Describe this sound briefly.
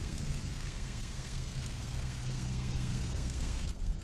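Steady hiss with a low hum underneath, and no calls or footsteps standing out.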